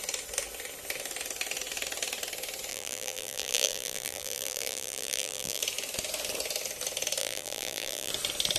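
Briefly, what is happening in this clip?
Small Pololu 50:1 metal gearmotor driving a LEGO-compatible monorail engine along its toothed rack track: a continuous high whirring clatter of gears and wheels.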